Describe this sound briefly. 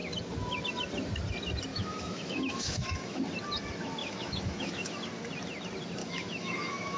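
Grey francolin chicks peeping.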